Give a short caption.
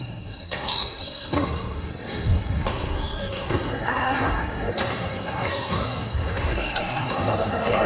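Badminton rallies: racket strings strike the shuttlecock in sharp, irregular hits, together with players' voices. The sound echoes in a large gymnasium.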